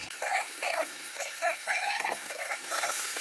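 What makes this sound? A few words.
frying food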